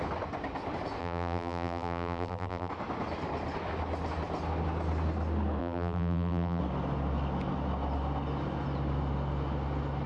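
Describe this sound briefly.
EMD WDP4 diesel locomotive sounding its horn as it passes at speed, the pitch falling as it goes by.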